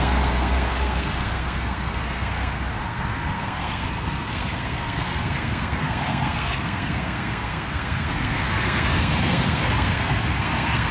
Shap, Penrith, UK - M6 motorway
M6 motorway in the rain. Zoom H2n